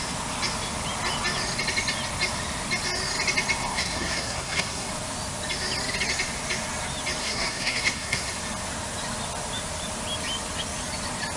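Small wild birds chirping, short clusters of high notes repeating every second or two, over a steady low background noise.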